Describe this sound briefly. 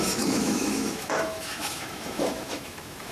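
Spool of aluminum MIG wire being pushed onto the wire spindle of an HTP Pro Pulse 200 welder and fastened.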